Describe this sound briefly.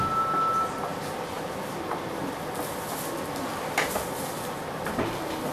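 Inside a Fukuoka City Subway 2000-series car.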